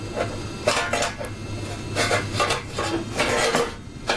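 Screwdriver levering against thin sheet-steel panels, giving faint, irregular metallic scrapes and clinks as a stubborn strip is forced outward.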